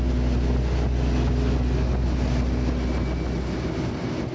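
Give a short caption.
Motorcycle engine running at road speed, heard from a moving bike with wind rush on the microphone.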